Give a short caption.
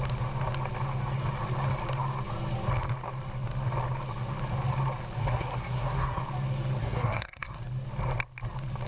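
Motorboat's outboard engine running steadily under way, a constant low hum mixed with wind and water noise.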